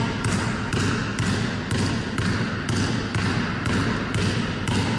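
Basketball dribbled one-handed side to side on a hardwood gym floor in a wide, low dribbling drill. It bounces steadily, about two bounces a second.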